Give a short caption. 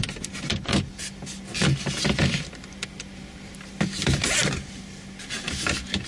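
Plastic trim clips of a Vauxhall Corsa D's dashboard display surround snapping free as the panel is pried up: about ten sharp clicks and creaks in small bunches.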